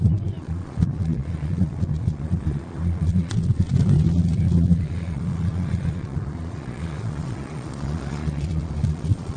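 Wind buffeting the camera's microphone: a gusting low rumble that swells around three and a half to four and a half seconds in.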